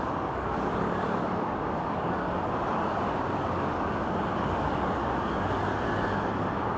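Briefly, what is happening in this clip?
Steady road traffic noise from cars in slow, congested multi-lane traffic: tyres rolling and engines running.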